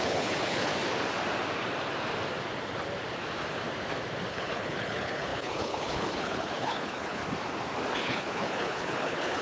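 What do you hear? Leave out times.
A swollen, muddy river rushing through whitewater: a steady noise of fast, churning floodwater.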